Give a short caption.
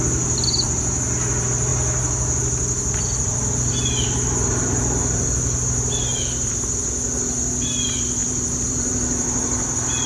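Crickets trilling steadily in one high, unbroken tone, with a low steady hum underneath.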